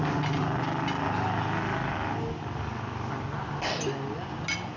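A small vehicle engine running steadily and fading out about two seconds in, then two light clinks of cutlery on plates near the end.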